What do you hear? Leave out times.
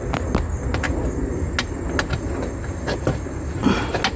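Scattered light clicks and taps as plastic push-in clips are worked into a 2017 Nissan Altima's front wheel-well splash shield by hand, over a low steady rumble.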